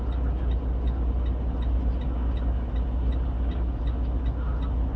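Steady road and engine noise of a car driving at highway speed, heard as a dashcam's recorded audio played back through the camera's small speaker, with a constant low hum underneath.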